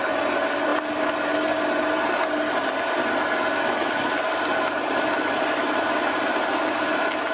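Kei truck driving along a dirt road, heard from a camera mounted beside the front wheel: steady engine and road noise with a steady whine running through it.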